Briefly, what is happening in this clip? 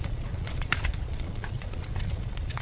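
Fire crackling in a fireplace: irregular sharp pops and snaps over a low, steady rumble.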